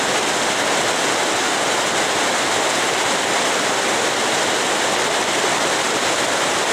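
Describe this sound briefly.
Shallow river water running over rocks in a riffle, making a steady rush of water.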